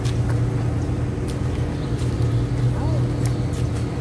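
A steady low mechanical hum, a machine running at a constant pitch, with a few faint ticks scattered through it.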